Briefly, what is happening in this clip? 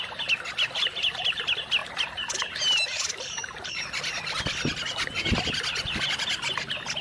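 Bird-lure recording (audio pikat) of dense, fast, overlapping chattering bird calls, used to provoke a grey-cheeked bulbul (cucak jenggot) into answering.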